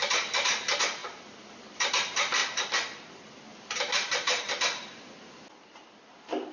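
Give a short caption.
A lemon rubbed quickly back and forth over the blade of a plastic mandoline slicer, cutting off the peel.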